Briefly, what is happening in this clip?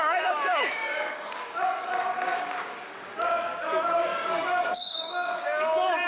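Several voices calling out in an echoing gym hall, with short high squeaks.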